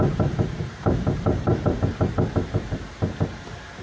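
Rapid dabbing against a painted cupboard panel while lifting wet chalk paint, about six soft knocks a second, stopping about three and a half seconds in.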